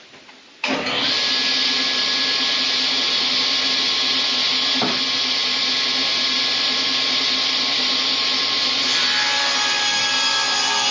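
Powermatic cabinet table saw switched on about half a second in, its motor and blade running with a steady whine and hiss. A little past halfway the sound turns harsher and busier as the blade begins ripping a long board to width.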